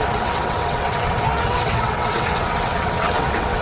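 Samgyeopsal (sliced pork belly) sizzling steadily on a tabletop grill.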